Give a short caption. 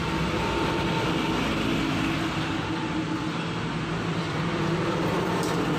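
An engine running steadily.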